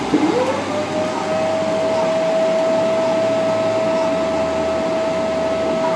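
An airliner's jet engines heard from inside the cabin, spooling up: a whine rises quickly in pitch about half a second in, then holds as a steady tone over a growing rush of engine noise as the plane moves along the taxiway.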